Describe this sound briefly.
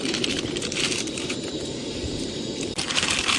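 Plastic instant-ramen packets crinkling and tearing open in several short bursts, over a steady low rushing noise.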